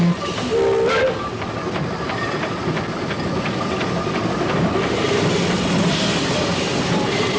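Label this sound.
steam whistle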